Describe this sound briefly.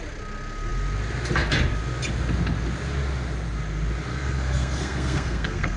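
Diesel engine of a tracked land-clearing machine running steadily under work.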